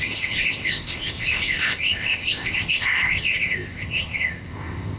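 Small birds chirping busily: many quick, high calls overlapping one another, thinning out about four and a half seconds in.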